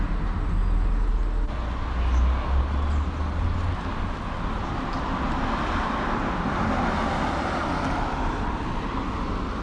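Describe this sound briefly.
Road traffic.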